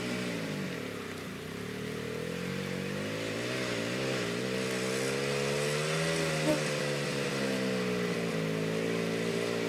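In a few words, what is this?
motorcycle engine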